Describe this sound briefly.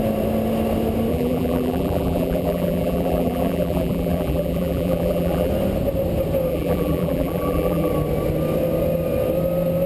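Peugeot rally car's engine running hard on a twisty road, its note climbing and dropping in steps as it accelerates, shifts gear and lifts for the bends.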